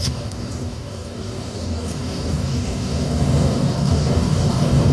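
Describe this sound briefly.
1995 Tempstar SP80 gas furnace running just after ignition.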